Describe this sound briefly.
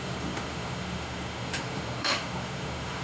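A metal fork and spoon clinking and scraping against a ceramic plate.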